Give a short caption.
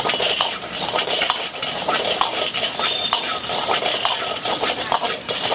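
Steel ladle scraping and clinking against a wok as egg is stir-fried over a gas flame, with frying sizzle underneath. Frequent short metallic clicks with a few brief ringing tones.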